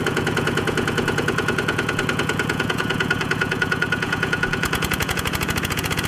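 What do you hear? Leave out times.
The single-cylinder diesel engine of a two-wheel walking tractor chugging with a rapid, even firing beat.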